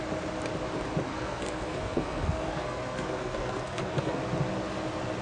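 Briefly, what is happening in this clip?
Small scattered clicks and scrapes of a pick tool prying along the glued seam of a baked headlight assembly, the heat-softened sealant cracking as the lens is worked loose from the housing. A steady fan-like hum runs underneath.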